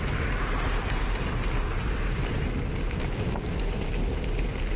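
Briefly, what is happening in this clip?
Steady low wind rumble on a handlebar-mounted action camera's microphone while riding a gravel bike, mixed with tyre noise on a packed dirt path.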